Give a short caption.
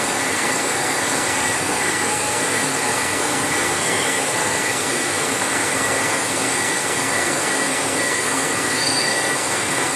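CNC laser engraving machine running as its head sweeps back and forth engraving a wooden sheet: a steady airy whir with a faint steady high tone.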